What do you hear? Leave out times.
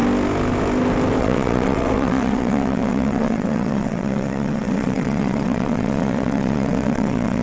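Racing kart engine close to the microphone, its pitch climbing on the straights and dropping off for the corners again and again.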